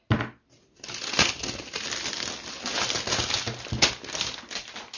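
Thin plastic bag crinkling as it is pulled off a rolled diamond-painting canvas: a brief rustle, then a run of crackling with a few sharper snaps.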